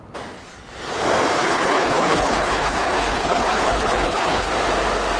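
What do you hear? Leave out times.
Pressure washer jet spraying onto a plastic golf cart bumper.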